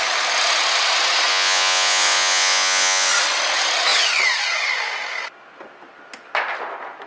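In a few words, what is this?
miter saw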